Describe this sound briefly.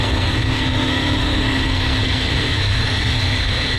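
Honda TRX400EX quad's single-cylinder four-stroke engine running at speed, its pitch rising and falling a few times with the throttle. Heavy wind rumble on the helmet-mounted camera's microphone.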